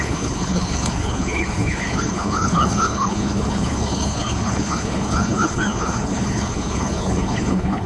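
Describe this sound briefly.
Outdoor wildlife ambience.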